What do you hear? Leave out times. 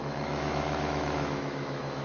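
Paramotor in flight: its two-stroke engine and propeller running at a steady cruise throttle, a constant pitched drone with an even pulsing beat, heard from the pilot's seat.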